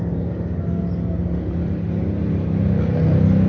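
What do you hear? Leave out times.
A motor vehicle's engine running and growing steadily louder as it draws near.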